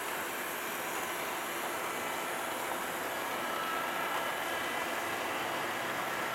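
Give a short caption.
HO scale model trains running on the layout: a faint, steady whir of motors and wheels on the rails that grows slowly louder.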